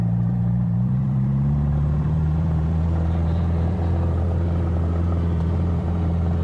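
Cessna light aircraft's piston engine and propeller running steadily, heard loud from inside the cockpit. The pitch drops slightly about one and a half seconds in.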